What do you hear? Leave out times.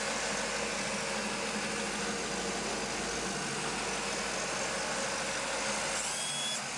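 Volvo Penta 5.0GL V8 sterndrive engine in a runabout slowing from speed.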